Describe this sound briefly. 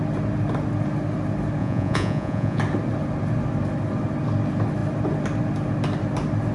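A spoon stirring ground egusi and hot water into a paste in a bowl, clinking sharply against the bowl a few times, over a steady kitchen hum.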